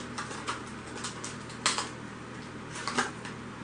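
Scattered light clicks and taps of steel drill bits being handled and sorted by hand, about a dozen irregular ticks, over a faint steady low hum.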